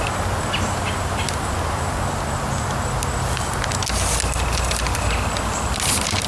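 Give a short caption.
Bible pages being turned by hand.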